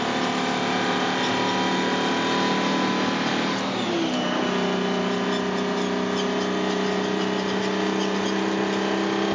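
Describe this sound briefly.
GM 6V53 Detroit Diesel two-stroke V6 running under load, heard from inside the truck cab while driving, with a steady engine note.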